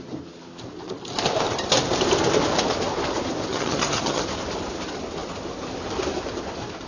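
Domestic racing pigeons cooing, several birds at once, in an enclosed loft, with a brief lull about half a second in and scattered sharp clicks throughout.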